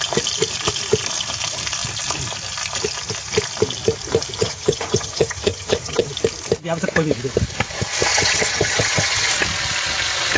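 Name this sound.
pestle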